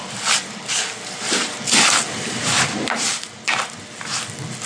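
A spoon working through a bowl of raw ground beef, breadcrumbs and egg: irregular wet squishing and scraping strokes, with two sharp clicks a little past the middle.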